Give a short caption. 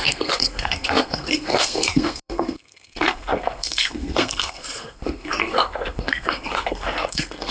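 Close-miked chewing and biting, with many sharp crunches: a mouthful of egg-wrapped gimbap and crisp radish kimchi.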